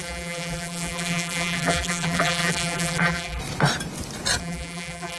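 Large knife slicing through a rack of smoked pork ribs, striking the wooden cutting board with four sharp knocks in the second half. The third knock is the loudest.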